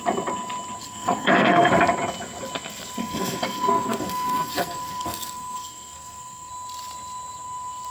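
Electric motors of a homemade radio-controlled ride-style mower running with a steady whine as it drives up a steep slope under load, with a louder rush of noise about one and a half seconds in.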